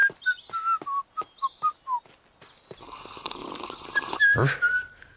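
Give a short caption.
A man whistling a jaunty tune in short, gliding notes.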